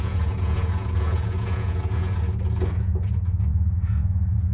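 Hand winch being cranked, its ratchet and cable clicking and rattling as it pulls a car onto a trailer, busiest in the first half. Under it a vehicle engine idles with a steady low drone.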